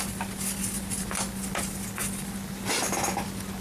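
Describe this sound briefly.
A few light clicks and a short scrape of hard plastic as the PS5's black plastic housing frame is handled and picked up, over a faint steady low hum.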